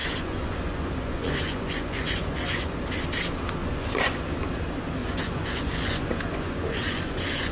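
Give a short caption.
Marker pen scratching across paper, faint, in short bursts of strokes as letters are written, with a couple of sharper ticks from the tip touching down.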